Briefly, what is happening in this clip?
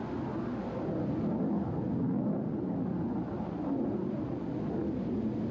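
Wind buffeting the microphone in slow, surging gusts over the steady drone of a 1999 Carver 504 motor yacht's twin engines and the rush of its wake as the boat runs underway.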